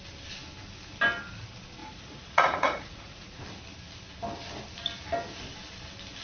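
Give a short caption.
Sliced okra being stir-fried in a wok with a wooden spatula: the spatula knocks and scrapes against the wok in irregular ringing clacks over a light sizzle.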